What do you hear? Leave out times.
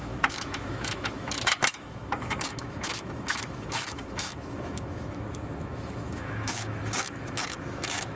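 Socket ratchet clicking in quick runs as it loosens the bolts holding the hood latch, with scattered single clicks in between.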